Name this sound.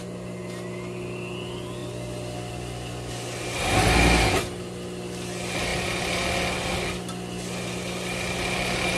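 overlock machine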